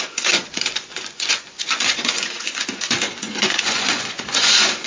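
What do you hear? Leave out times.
Stainless steel expanded metal lath being rolled up tightly by hand: an irregular run of metallic clicks, scrapes and rattles as the mesh flexes and catches.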